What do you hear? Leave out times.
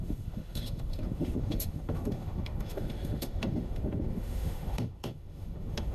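Hand hammer striking a hull bolt in the wooden boat's frame to work it loose.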